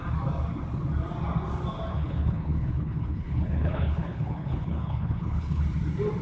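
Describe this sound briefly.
Workshop background.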